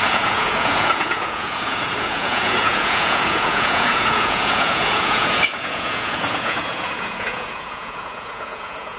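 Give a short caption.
Long freight train passing close by at speed behind an electric locomotive: loud, steady rolling of wagon wheels on the rails with a clattering rhythm over the rail joints.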